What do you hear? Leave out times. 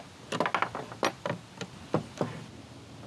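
Light clicks and knocks of screws and small hardware being handled and set down on wood.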